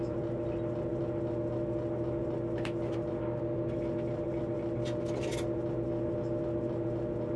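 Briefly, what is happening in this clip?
A steady electrical hum of several fixed tones, with a few scattered sharp clicks and taps.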